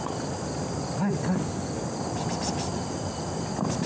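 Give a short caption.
Insects droning steadily in high, even tones.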